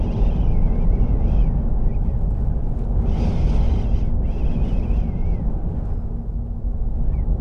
storm through slightly open window